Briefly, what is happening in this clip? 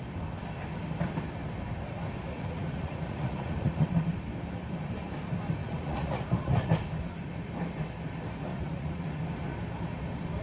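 LHB passenger coaches of an express train running along the track at speed: a steady rumble of wheels on rail.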